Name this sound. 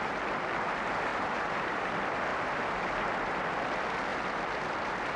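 crowd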